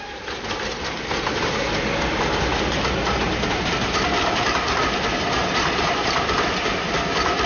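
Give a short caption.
British Rail Class 52 'Western' diesel-hydraulic locomotive D1062 'Western Courier', with twin Maybach V12 engines, approaching under power and growing steadily louder.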